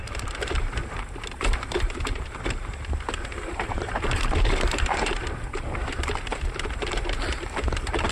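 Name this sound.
mountain bike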